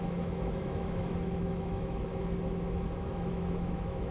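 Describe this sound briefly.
Cabin noise inside a Boeing 717 taxiing, with its two rear-mounted Rolls-Royce BR715 turbofans running at low power. It is a steady low hum with a couple of higher steady tones over a constant rush.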